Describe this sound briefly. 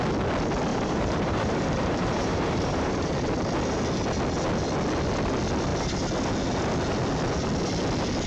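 Loud, steady rush of wind on the microphone over the drone of a moving motorboat and the sea.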